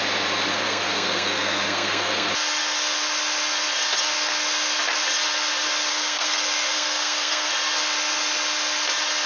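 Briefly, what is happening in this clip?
Wood-Mizer band sawmill running, its blade cutting along cherry boards to edge off the sapwood.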